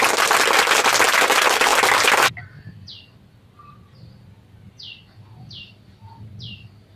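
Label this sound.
bird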